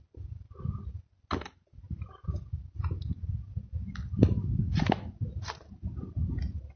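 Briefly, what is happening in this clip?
Footsteps crunching and crackling on a dirt path littered with dry leaves, with an uneven low rumble on the handheld microphone.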